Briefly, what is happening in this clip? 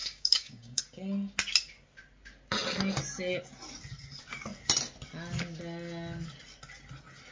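Metal spoon clinking and scraping against a glass mixing bowl as banana bread batter is stirred.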